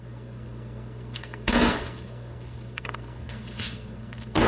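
Handling noise on a kitchen counter: two loud short rustling scrapes, about two seconds in and near the end, with a few lighter clicks, as a plastic-wrapped tray of ground beef is picked up and moved. A steady low hum runs underneath.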